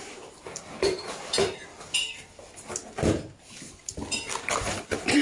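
A dog tearing into a cardboard box: irregular knocks, scrapes and rustles of cardboard and paper, loudest about five seconds in.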